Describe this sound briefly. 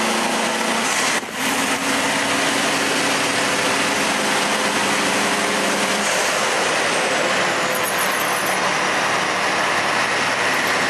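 Scania truck engines and tyre-and-wind noise heard from inside a cab at motorway speed, a steady drone whose pitch lines shift up and down in steps as another truck runs alongside.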